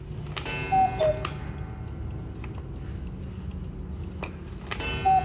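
Mechanical Black Forest cuckoo clock calling twice, about half a second in and again about four and a half seconds in. Each call is a falling two-note "cu-ckoo" from its bellows and pipes, with clacks of the mechanism, over the faint tick of the movement.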